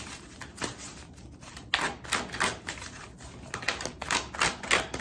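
Tarot cards being handled and flipped through the deck: a run of light, uneven clicks and snaps. A few come near the start, and they pick up into a steady run from about two seconds in.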